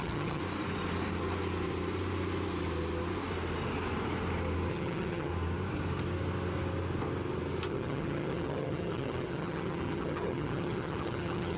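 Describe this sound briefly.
Komatsu PC210 hydraulic excavator's diesel engine running steadily under digging load, with a steady low hum.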